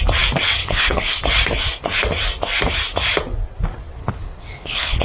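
Hand pump inflating an inflatable PVC kayak: a rhythmic whoosh of air with a click on each stroke, about three strokes a second, pausing about three and a half seconds in and then starting again.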